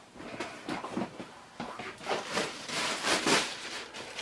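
Fabric rustling, then a clear plastic bag crinkling several times as a fleece item is pulled out of it, loudest from about two to three and a half seconds in.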